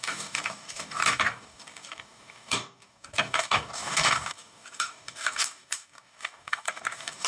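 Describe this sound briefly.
Plastic smoke detector housing being handled and put back together: scattered clicks and scrapes of plastic parts.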